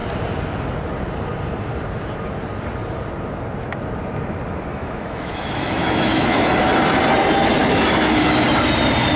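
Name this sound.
jet airliner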